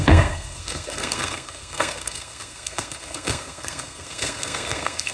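A single loud thump about a third of a second in, then scattered crinkling and rustling of a plastic bag of chopped kale being handled.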